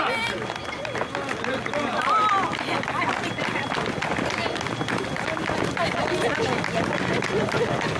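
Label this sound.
starting horn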